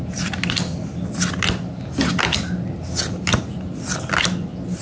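Pokémon trading cards being flicked through by hand, one card slid off the stack at a time, each giving a faint snap in a quick, irregular series.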